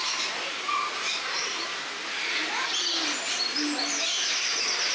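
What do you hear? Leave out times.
Rainbow lorikeets calling.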